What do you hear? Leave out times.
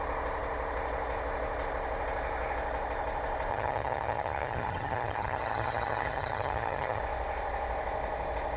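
Steady mechanical drone of machinery heard underwater, with three brief hissing bursts along the way.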